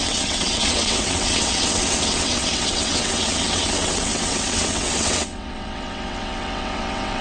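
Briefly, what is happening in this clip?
Compressed-air blow gun hissing as it blows out the passages of a GM 6L80 transmission valve body. Several short blasts with brief gaps.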